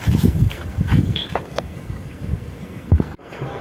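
A few soft footsteps and rustles, then a single sharp click about three seconds in.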